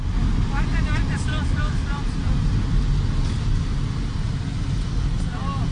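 Steady low road and engine rumble inside a moving car's cabin at highway speed. A faint voice comes in about a second in, and another voice starts near the end.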